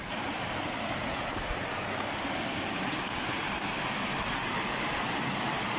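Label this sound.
stream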